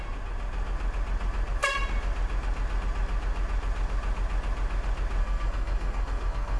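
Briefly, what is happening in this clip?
RC dump truck tipping its gravel load.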